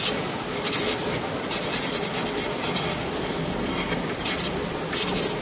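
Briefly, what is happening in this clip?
Alcohol marker tip rubbing on stamped cardstock in quick short strokes, colouring and blending: a soft scratchy sound that comes in runs with brief pauses.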